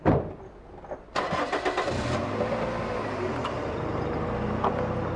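A car door slams shut. About a second later the car's starter cranks the engine briefly and it catches, then runs steadily.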